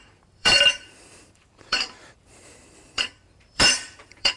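Hammer striking the end of a steel bar driven through a Ford 302 engine block's cam bores, pushing a cam bearing removal tool to knock out an old cam bearing. Six sharp metallic clanks with a short ring, unevenly spaced, the hardest ones about two-thirds of a second in and near the end.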